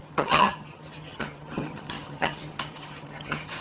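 A brief high vocal cry from a person just after the start, then a handful of scattered thuds and slaps from a child's punches and kicks landing during play sparring, the loudest a low thump just under two seconds in.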